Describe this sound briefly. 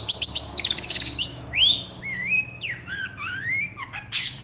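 Long-tailed shrike (cendet) singing loudly in rapid, harsh chattering phrases.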